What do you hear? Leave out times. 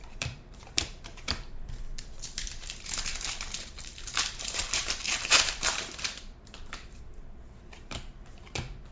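Foil trading-card pack wrappers crinkling and tearing, with short spells of rustling and small clicks as the cards are handled and flicked through.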